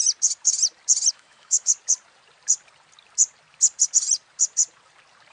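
Olive-backed sunbird (sogon) giving its 'crecetan' call: short, sharp, high-pitched chips, several in quick clusters with brief pauses between them.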